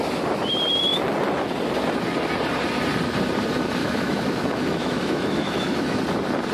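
Wind buffeting the microphone over steady rushing sea water from a ship moving through rough sea, with a brief high rising whistle about half a second in.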